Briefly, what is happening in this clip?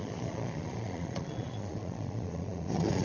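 Street traffic noise: vehicle engines running steadily, with short horn toots several times.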